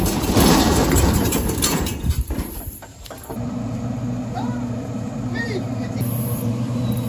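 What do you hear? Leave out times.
Rustling and a few knocks.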